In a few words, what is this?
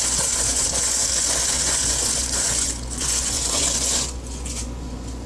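plastic bag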